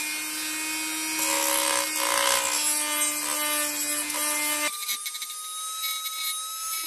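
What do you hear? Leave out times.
A budget hand-held rotary tool, a Dremel copy, running with a small sanding drum and grinding the edges of a hard-plastic vacuum motor fan's vanes: a steady motor whine over a scratchy rasp.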